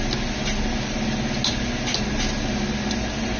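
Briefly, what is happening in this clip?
A few short, sharp clicks and taps of hands working a cable connector on a monitor's circuit board.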